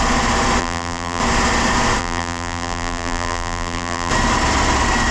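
2007 Dodge Caravan's worn engine idling steadily while Seafoam intake cleaner, its feed line clamped off, burns out of the intake.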